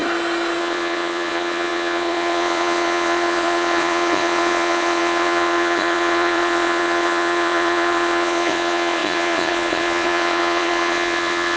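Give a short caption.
Heat gun's fan motor running steadily with a constant hum and hiss, blowing on old varnish being scraped off a wooden step.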